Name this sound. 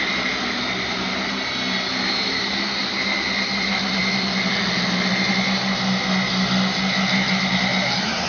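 drone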